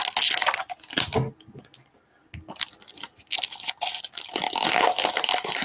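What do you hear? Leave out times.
Crackly crinkling and tearing of a baseball card pack's wrapper as it is ripped open and handled, in rapid bursts.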